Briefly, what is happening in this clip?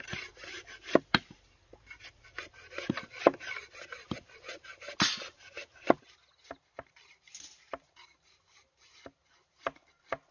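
Bamboo being worked by hand with a blade.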